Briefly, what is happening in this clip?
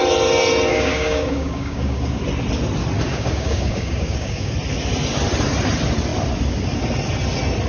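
Intermodal freight train of loaded well cars rolling past close by with a steady heavy rumble.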